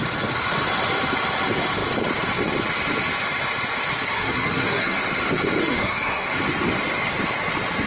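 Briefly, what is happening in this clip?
An engine running steadily, with wind gusting on the microphone.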